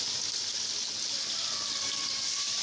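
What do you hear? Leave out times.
Egg- and vermicelli-coated potato kababs deep-frying in hot oil in an aluminium karahi: a steady sizzle with small crackles.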